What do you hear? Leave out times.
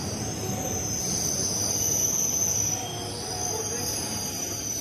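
Nakaha Jungle Intercity Express coach running slowly into a station, with a steady high-pitched squeal from the wheels and brakes over the rumble of the running gear.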